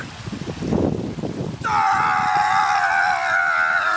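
Water splashing as a man wades through shallow lake water, then, about two seconds in, a man's loud, long scream held on one breath and slowly falling in pitch.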